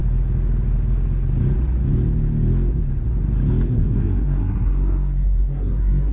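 ATV engine running steadily near idle, with a few brief light revs.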